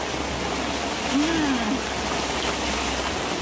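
Heavy rain pouring steadily on a tiled rooftop, an even hiss of falling water, with a short rising-and-falling tone about one and a half seconds in.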